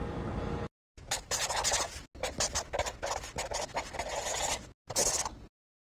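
Pen scratching across a surface as words are handwritten, in a run of short strokes that begins about a second in and stops a few seconds later.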